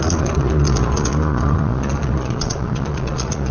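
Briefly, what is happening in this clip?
Continuous typing on a laptop keyboard with Cherry MX Ultra Low Profile tactile mechanical switches, equivalent to MX Brown: a dense, fast clatter of key clicks.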